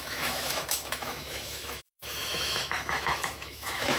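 Mostly quiet room with a few faint, light clicks and taps, and a brief drop to dead silence about two seconds in.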